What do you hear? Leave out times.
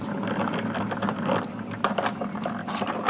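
Small hard wheels under a bookshelf rolling over asphalt: a steady rumbling rattle with many small clicks and knocks.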